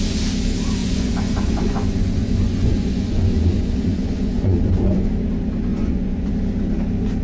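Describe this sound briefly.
ER2R electric multiple unit running alongside a platform, wheels rumbling with high-pitched squeals. After a sudden cut, a steady low hum of the standing train's machinery is heard from inside the car.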